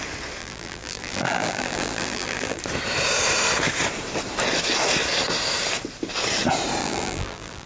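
Cloth rag rubbing and wiping inside a propeller hub: an uneven scrubbing noise that comes and goes, with a few light clicks.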